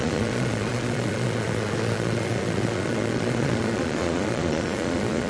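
Cemco 6000 four-head planer sander running steadily with an even, low electric-motor hum.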